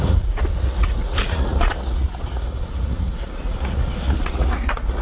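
Skateboard wheels rolling on a concrete skatepark surface: a steady low rumble broken by a scatter of sharp clicks and knocks.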